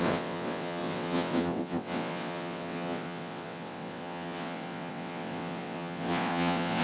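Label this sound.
ocean waves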